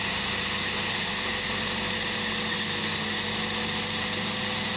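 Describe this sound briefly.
John Deere 7950 self-propelled forage harvester running steadily at work, chopping corn and blowing silage through its spout into a truck driving alongside.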